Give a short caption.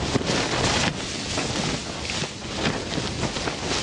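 Very strong wind gusting over a small mountain tent in a snowstorm: a dense rushing with rapid flapping and cracking of the tent fabric, and heavy wind buffeting on the microphone, easing a little now and then between gusts.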